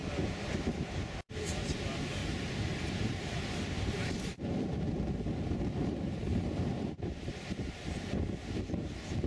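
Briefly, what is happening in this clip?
Wind buffeting the microphone on an open beach, a steady rumbling noise, with indistinct talk from a crowd and surf behind it. The sound drops out for an instant several times.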